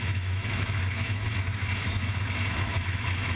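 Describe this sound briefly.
MTO Sport gyroplane's engine and pusher propeller running steadily with a strong low hum, heard through heavy wind buffeting on a camera hanging loose by its strap from the tail.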